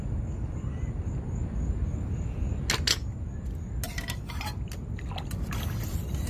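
Metal kitchen tongs clicking and clinking against metal nitro RC exhaust pipes and the ceramic crock pot they soak in. There are two sharp clicks about two and a half seconds in, then a run of quick, lighter clinks over the last few seconds.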